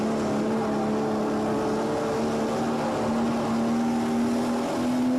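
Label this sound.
truck engine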